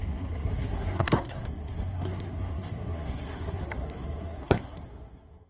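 Small single-cylinder motorcycle engine idling steadily, with two sharp clicks, about a second in and near the end, as luggage is handled on the bike; the sound fades out just before the end.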